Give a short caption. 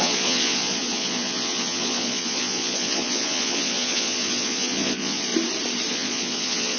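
Spiced boiled chickpeas sizzling steadily in hot oil in a pan as they are stir-fried.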